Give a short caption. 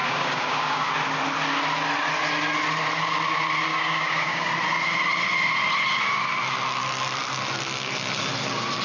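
Small front-wheel-drive compact race cars running laps on a paved oval, their engines rising and falling in pitch as they pass, with tyres squealing at times in the turns.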